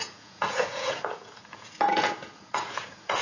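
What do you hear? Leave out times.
Chinese cleaver chopping a peeled winter bamboo shoot into chunks on a wooden cutting board.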